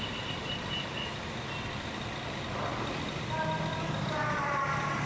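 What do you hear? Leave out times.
Coach diesel engines idling, a steady low rumble.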